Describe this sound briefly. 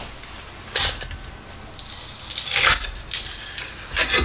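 Benchtop drill press running and boring through a wooden strip.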